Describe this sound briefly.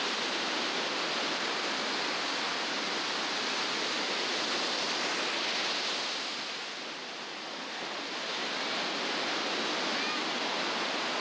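Ocean surf washing steadily onto a beach.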